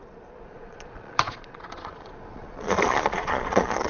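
Small pieces of black lava rock clicking together as they are picked out by hand, mixed with the crackle of dry sphagnum moss being pushed aside. A single click about a second in, then a quick run of small clicks near the end.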